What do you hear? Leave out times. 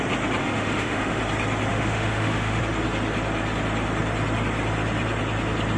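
Camper's engine running with a steady low hum under even road noise while the vehicle drives at a constant pace.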